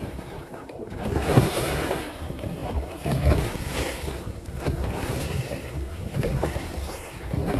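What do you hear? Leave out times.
Wind buffeting the microphone over the rush and splash of seawater along a small boat's hull, with no steady engine note.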